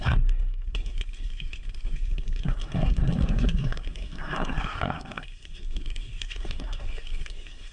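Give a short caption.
Underwater ambience through a diver's camera.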